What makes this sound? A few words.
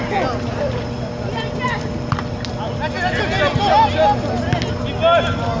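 shouting voices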